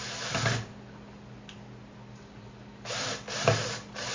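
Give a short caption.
Cordless drill/driver running in short bursts as it drives small screws through solderless LED connectors into a metal heat sink.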